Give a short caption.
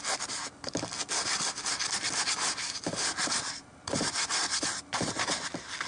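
Stiff bristle brush scrubbing oil paint onto canvas in quick, short strokes, with a few brief pauses.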